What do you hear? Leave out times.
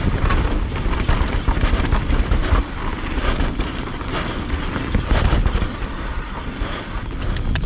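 Mountain bike ridden over rough trail: a steady heavy rumble, with frequent sharp knocks and clatter from the bike jolting over rocks and bumps.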